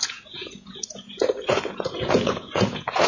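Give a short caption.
Close-miked chewing of instant noodles: wet mouth clicks and smacks.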